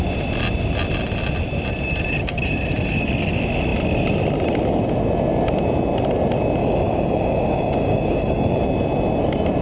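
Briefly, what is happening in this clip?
Onboard sound of a radio-controlled model plane in flight: steady wind rush over the camera with a thin high whine from the motor and propeller.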